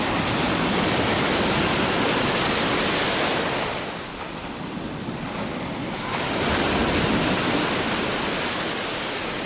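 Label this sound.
sea waves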